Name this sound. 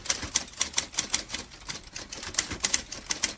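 typewriter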